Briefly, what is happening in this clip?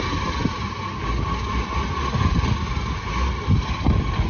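Iveco Acco side-loader rubbish truck idling at the kerb, its diesel engine revved to drive the hydraulic packer as it packs out (compacts) its load.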